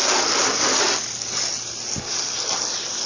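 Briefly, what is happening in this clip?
Water spraying hard from a hose-end foam gun with its soap canister removed, hissing steadily as it hits the car's hood and windshield.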